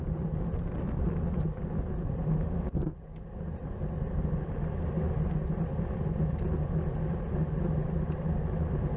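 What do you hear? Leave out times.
Steady wind rumble on the microphone of a camera riding with a bicycle race at speed.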